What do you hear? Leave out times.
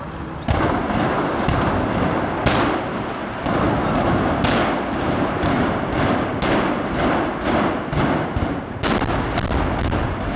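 Explosive demolition charges going off in a power plant implosion. A series of loud, sharp bangs.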